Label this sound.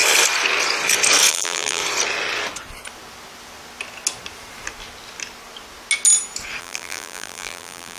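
drill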